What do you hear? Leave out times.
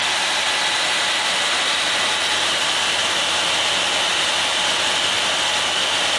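Diesel air heater running with its fan driven flat out, at about 5,700 rpm: a loud, steady blower roar with a thin, steady high whine.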